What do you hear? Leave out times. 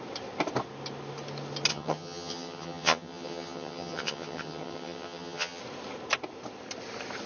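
Steady hum inside a car waiting in stalled traffic.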